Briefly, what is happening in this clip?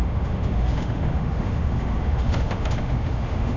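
DAF CF 450 truck's six-cylinder diesel engine and tyre noise heard from inside the cab while driving, a steady low rumble.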